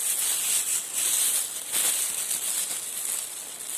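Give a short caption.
Rustling and crackling of a person walking over a dry pine-needle forest floor, in irregular bursts.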